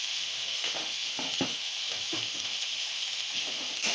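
Chopped onions sizzling in hot oil in a kadhai, with a steel spoon stirring and scraping through them in a few short knocks. The sizzle grows louder about four seconds in.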